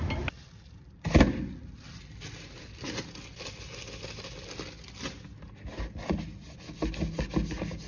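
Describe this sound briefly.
Whole fish being cleaned by hand.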